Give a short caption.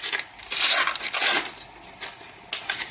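Foil Panini sticker packet being torn open by hand.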